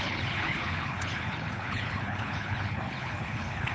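Steady outdoor ambience beside a jammed highway: a low rumble of stopped traffic and wind on the microphone, with a few faint high bird chirps.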